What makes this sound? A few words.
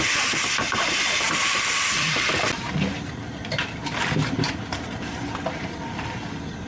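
frying food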